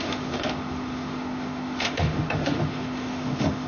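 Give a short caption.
Scattered clicks and knocks of plastic drain pipe and fittings being handled and fitted to a garbage disposal's outlet.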